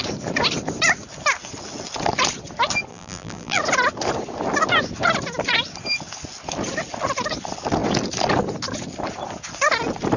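A dog barking repeatedly, many short calls in quick succession, mixed with sharp knocks of a trials bike's tyres landing on asphalt.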